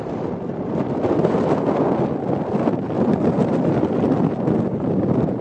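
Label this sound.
wind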